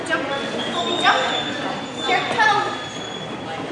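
A dog barking a few short times while running an agility course, echoing in a large hall, over a background murmur.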